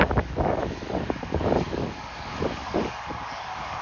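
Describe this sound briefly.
Wind buffeting the camera microphone: an uneven low rumble broken by sudden louder gusts.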